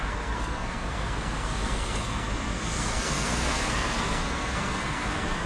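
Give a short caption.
City street traffic: a steady wash of road noise and engine hum, with several vehicles passing.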